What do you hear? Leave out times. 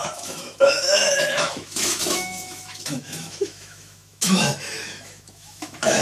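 A man belching and gagging over and over in short, loud, throaty bursts, the sound of his stomach rejecting a foul drink he has just downed.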